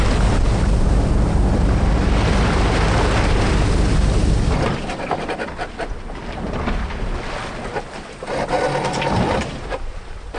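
Wind buffeting the microphone and water rushing past a sailboat under sail. About four and a half seconds in it drops to a quieter wash of water with scattered small knocks.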